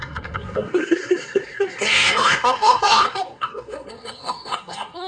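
Baby laughing hard in repeated fits of belly laughs from about half a second in, loudest a second or so later.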